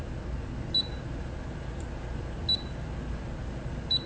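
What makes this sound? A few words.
sewing machine beep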